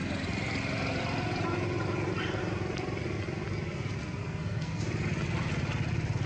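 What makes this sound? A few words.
engine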